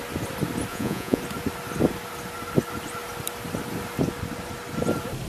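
Water being drawn up a clear tube into a solar thermal pump's tank by vacuum, gurgling faintly: scattered soft pops and ticks at irregular intervals over a faint steady hum.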